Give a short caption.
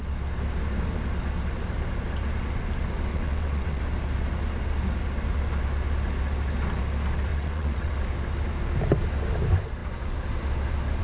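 Heavy diesel truck engine running close by.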